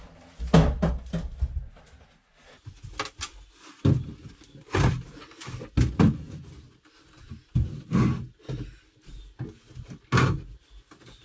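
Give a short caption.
A wooden bed platform and its frame being handled and tilted up, bumping and scraping: a series of irregular wooden knocks and thumps.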